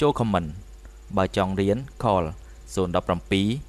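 Speech: a man talking in Khmer in short phrases with brief pauses, over a faint steady high-pitched tone.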